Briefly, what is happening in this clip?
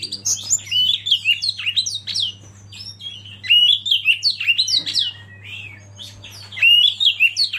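Oriental magpie-robin (kacer) singing.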